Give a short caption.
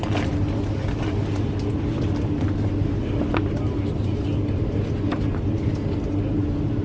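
Steady low rumble and hum inside a moving train carriage, with a few faint clicks and knocks.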